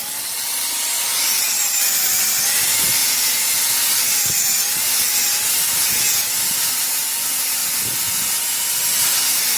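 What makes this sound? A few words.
sandpaper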